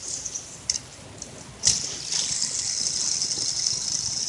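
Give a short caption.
Fidget spinner being handled and flicked, with a few sharp clicks.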